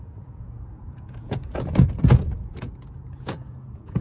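A quick run of clicks, knocks and light rattles, loudest about two seconds in, from someone handling things and moving about inside an SUV's cabin, over a low steady hum.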